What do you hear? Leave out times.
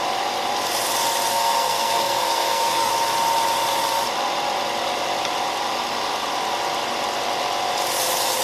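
Benchtop belt sander running steadily with a constant motor hum. In several stretches a brighter hiss is added as wooden coasters are pressed against the moving belt.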